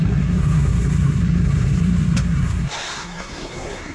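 A steady engine drone that holds one even pitch, with a single faint click about two and a half seconds in; it cuts off abruptly about three seconds in.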